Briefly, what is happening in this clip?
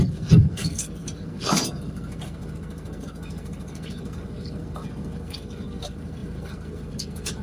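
Scrap metal being handled in the back of a van: scattered clanks and clinks of steel pieces knocking together.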